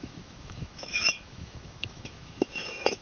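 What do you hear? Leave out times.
Refractory firebricks being dry-laid, brick set against brick on aerated concrete blocks: a run of sharp clinks and knocks, with a few short scrapes as bricks are slid into place.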